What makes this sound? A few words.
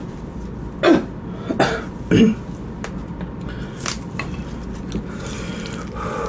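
cough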